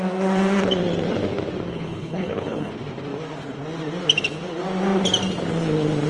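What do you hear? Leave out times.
Citroën C3 R5 rally car's 1.6-litre turbocharged four-cylinder engine running hard on a rally stage, its pitch climbing through the gears and falling back several times.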